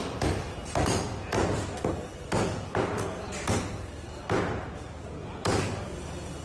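A butcher's cleaver chopping through meat and bone on a cutting block: about a dozen sharp chops at an uneven pace of roughly two a second.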